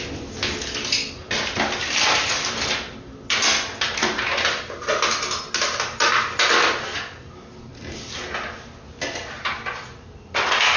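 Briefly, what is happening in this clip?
Silver aluminium foil tape being pulled off the roll, torn and pressed onto ceramic tile, crackling and ripping in irregular bursts with short pauses between strips.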